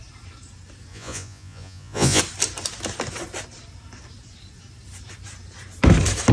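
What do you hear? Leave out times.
A sneaker and its box being handled on a wooden tabletop.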